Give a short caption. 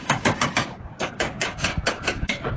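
Roof-tiling work.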